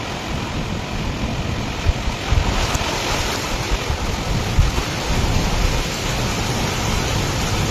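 Rain hiss from an arriving thunderstorm, getting louder and brighter about two and a half seconds in, with wind gusts buffeting the microphone in short low bumps.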